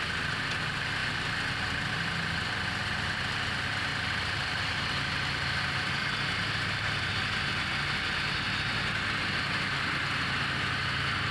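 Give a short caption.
Diesel locomotive of an approaching freight train, its engine drone growing steadily louder as it nears.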